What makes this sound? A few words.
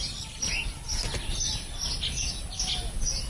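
birds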